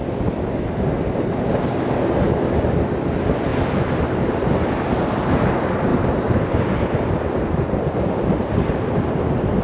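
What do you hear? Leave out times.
Wind rushing over the microphone while riding a BMW R 1150 RS, with the bike's air/oil-cooled boxer-twin engine running underneath.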